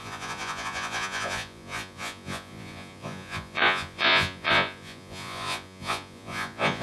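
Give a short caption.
Small forged iron belt buckle being handled and fitted together on a wooden workbench: scattered metal clicks and taps.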